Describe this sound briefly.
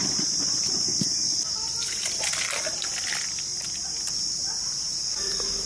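Crickets chirring steadily in the background while a curry is tipped from a metal kadai into a steel bowl.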